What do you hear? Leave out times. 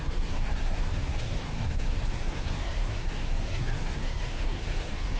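Steady light rain falling, with scattered drops ticking.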